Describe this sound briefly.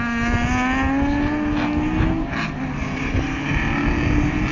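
A large pack of saloon race cars running through a hairpin, many engines overlapping, each rising in pitch again and again as the cars accelerate out of the corner and shift up.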